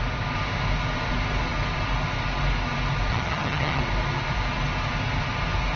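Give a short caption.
Steady low drone of commercial kitchen equipment at a wok station.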